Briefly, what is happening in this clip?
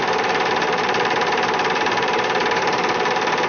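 Film projector running: a steady mechanical whir and hum from its motor and film transport, unchanging throughout.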